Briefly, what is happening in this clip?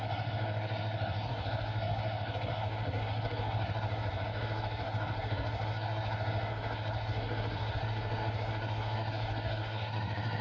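Small compact tractor's engine running steadily under load as it pulls a ridging implement through the soil, its note unchanging.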